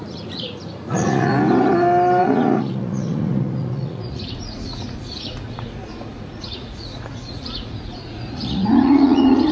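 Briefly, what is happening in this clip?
Cattle mooing.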